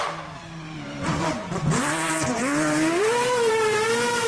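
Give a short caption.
Rivet Mazda rally car's engine revving hard, its pitch rising and falling with each throttle lift and gear change.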